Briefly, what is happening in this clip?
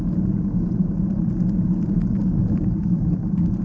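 Steady low rumble of a bicycle ride on a paved path: wind buffeting the action camera's microphone and tyres rolling over asphalt.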